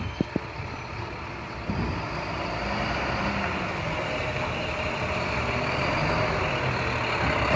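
Automated side-loading garbage truck's diesel engine running as the truck drives up and draws closer, growing steadily louder, with a short sharp noise near the end as it pulls alongside the cart.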